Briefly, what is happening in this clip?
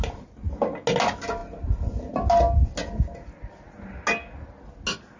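Dishes and pots being handled: a series of knocks and clinks, some with a short metallic ring.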